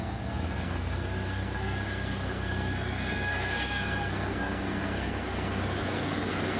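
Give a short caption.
JCB JS140 tracked excavator's diesel engine running steadily as it digs soil, with higher whining tones coming and going over the low hum.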